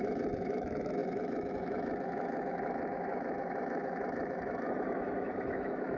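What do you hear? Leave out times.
Tamiya M26 Pershing radio-controlled model tank driving, its simulated tank-engine sound running continuously from the onboard speaker along with the drive gear and tracks. The engine sound shifts in pitch and level several times as the tank moves and manoeuvres.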